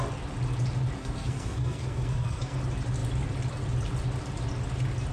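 Aquarium filters running: steady trickling of water over a constant low hum.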